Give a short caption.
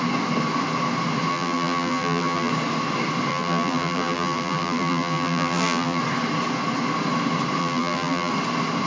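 Steady machinery hum with a constant high whine. A few short clicks or knocks sound over it.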